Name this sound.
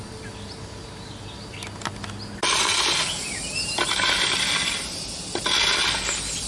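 rustling and bird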